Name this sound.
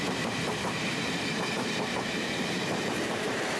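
train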